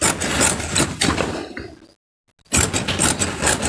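Large steel tailor's shears cutting through folded cotton fabric: faint, crisp snipping in two runs, with a pause of about a second in the middle.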